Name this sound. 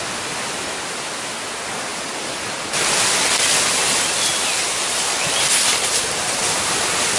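ambience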